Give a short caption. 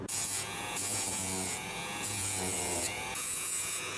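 Hand tools scraping and rubbing bare diecast metal of a Corgi Riley Pathfinder model in quick strokes.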